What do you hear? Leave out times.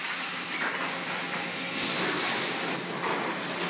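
Hardwood sawmill machinery running: chain conveyors and rollers carrying sawn boards, a steady hum under frequent, irregular clattering knocks.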